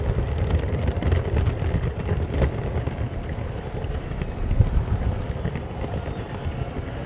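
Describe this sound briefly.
G scale toy train running on plastic track, heard from a camera riding on one of its tank cars: a steady rumble of wheels and drive with scattered clicks over the track.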